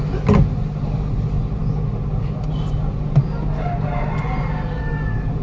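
Steady low hum of a repair bench with a sharp knock about half a second in and a couple of light clicks later, from a phone circuit board and tools being handled. A faint wavering call sounds in the background near the middle.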